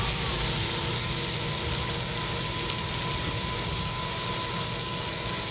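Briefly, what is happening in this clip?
Valtra C120 tractor running under load while pulling a slurry tanker that is spreading slurry, with a steady whine from the machinery running alongside the engine. It fades slowly as the rig moves off.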